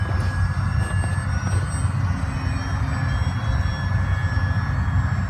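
RC foam-board Spacewalker model plane flying overhead, its motor and propeller giving a faint, steady whine over a steady low rumble.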